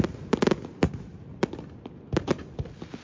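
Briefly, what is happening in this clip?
Fireworks display.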